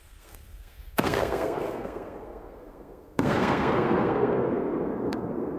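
Aerial firework shell: a sharp bang as it is launched about a second in, then a louder bang as the shell bursts about three seconds in, its echo rolling on and slowly fading. A small crack comes near the end.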